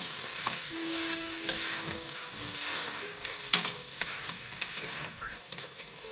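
Chopped tomatoes being stirred into onions frying in oil and ghee in a stainless-steel pressure cooker with a steel ladle: steady sizzling with the ladle scraping, and two sharp knocks of the ladle against the pot about three and a half and five seconds in.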